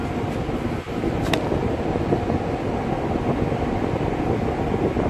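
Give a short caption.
Steady rushing and rumbling on the deck of a moving tanker ship: wind over the phone's microphone mixed with the ship's machinery.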